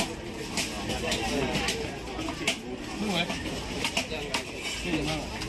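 A knife striking and scraping a small grouper on a wooden chopping block: irregular sharp knocks, a few close together, over background voices.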